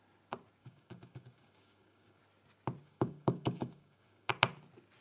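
Short, sharp knocks and clicks in irregular groups as a brass padlock plug is tapped against a plastic pin tray, shaking its small brass key pins out into the tray. The loudest two come near the end.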